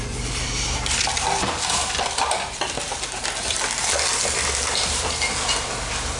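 Dishes clattering as bowls, plates and utensils are gathered up quickly off a kitchen counter, with irregular knocks and clinks starting about half a second in.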